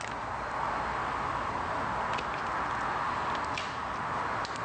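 Clear plastic decal transfer film being peeled back off a vinyl sticker, giving a few faint crackles, over a steady rushing background noise.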